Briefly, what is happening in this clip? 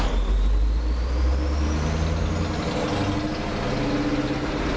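BMW E39 M5 4.9-litre V8, swapped into an E36 Compact, running on a chassis dyno.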